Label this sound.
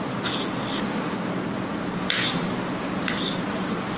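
knife chopping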